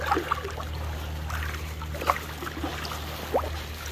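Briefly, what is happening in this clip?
Wooden canoe paddles stroking through calm water: water trickling and splashing off the blades with each stroke, a few sharp knocks along the way, over a steady low rumble.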